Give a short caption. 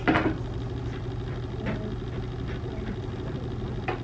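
Light knocks and handling sounds from cat-tower parts (sisal-wrapped posts and a carpeted platform) being fitted together over a steady low hum.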